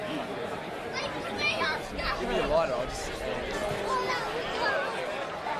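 Several voices shouting and calling over one another, the on-field calls of Australian rules footballers and spectators, with no clear words; the loudest calls come about halfway through.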